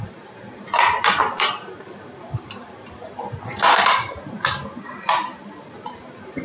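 A few short clicks and ticks in small clusters, about a second in and again from about four seconds in, with quiet room tone between.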